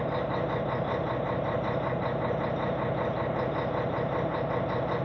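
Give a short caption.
Heavy truck's diesel engine idling steadily, heard from inside the cab.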